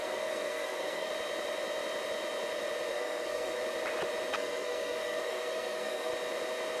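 Helicopter cabin noise in flight: a steady, loud whine made of several held tones over a hiss from the turbine, gearbox and rotor, with a couple of faint ticks about four seconds in.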